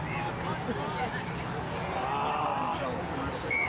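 Players' voices shouting and calling across a rugby pitch, with one louder shout a little past halfway, over a steady low rumble.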